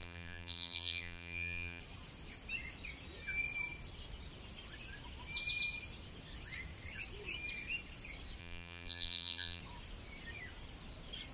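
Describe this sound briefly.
Lakeside wildlife ambience: a steady high insect drone.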